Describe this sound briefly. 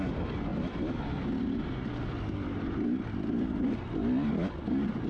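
2018 Husqvarna TX300 two-stroke single-cylinder dirt bike engine under hard riding, revving up and down continually through the throttle and gear changes.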